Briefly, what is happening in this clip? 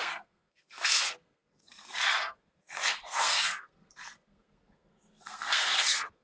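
An aerosol can of expanding insulation foam hissing in a series of short spurts.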